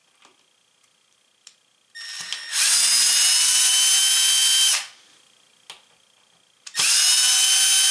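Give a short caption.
Milwaukee cordless drill/driver backing out an electrical outlet's top and bottom mounting screws.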